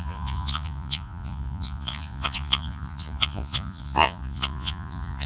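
People eating rice and fish with their hands, with chewing and many small wet clicks and smacks, one a little louder about three and a half seconds in, over a steady low hum.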